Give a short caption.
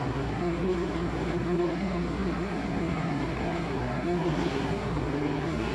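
Amtrak test train of MARC cab cars and Amfleet coaches rolling slowly past a platform in an underground station. The sound is a steady hum and rumble.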